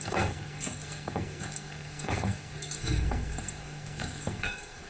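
Dry flour and baking powder being mixed by hand in a glass bowl, with faint, irregular clinks against the glass.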